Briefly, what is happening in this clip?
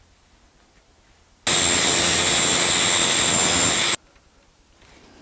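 A power tool cutting steel stock: a short steady cut that stops abruptly, a few knocks and clicks of the workpiece being handled.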